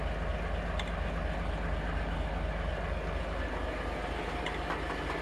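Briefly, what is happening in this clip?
Yanmar inboard marine diesel engine idling steadily at about 500 rpm, with a steady low engine sound made of fast, even firing pulses. It is still warming up, with the coolant a little over 60 °C.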